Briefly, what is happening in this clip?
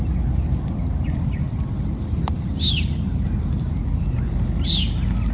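Outdoor ambience.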